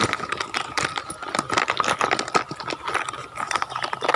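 Irregular clicking, tapping and rattling of close handling as a snakehead is worked free of a frog lure with a homemade unhooking tool.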